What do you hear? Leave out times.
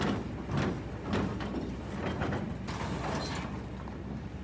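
Kobelco hydraulic excavator's diesel engine running steadily under load while the bucket works a large boulder, with repeated knocks and scrapes of rock and metal.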